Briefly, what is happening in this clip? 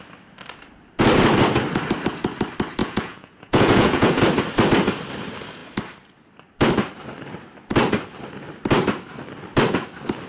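Klasek Pyrotechnology 2020 128-shot, 30 mm calibre firework cake firing its shots in sequence.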